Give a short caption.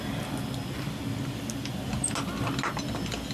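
Scattered metallic clicks and knocks from a small aluminium pressure cooker as its lid is handled and worked open, over a low steady hum.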